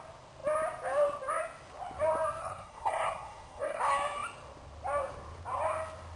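Hounds baying in a string of short, repeated calls, about one to two a second, as they give voice on a rabbit's trail.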